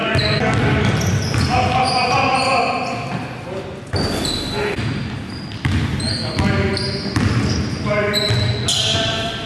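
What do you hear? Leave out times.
Live basketball game sound in a large gym: a basketball bouncing on the court, sneakers squeaking on the floor and players shouting, all echoing off the hall.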